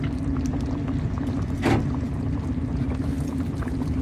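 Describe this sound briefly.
Cream stew simmering and bubbling in a pan over a steady low hum.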